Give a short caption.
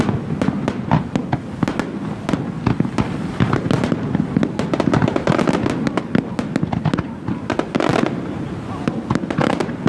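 Professional fireworks display.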